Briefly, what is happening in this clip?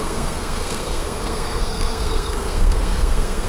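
Honeybee colony buzzing over an open hive, with a queen piping faintly through it.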